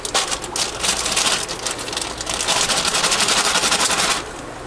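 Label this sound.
plastic bag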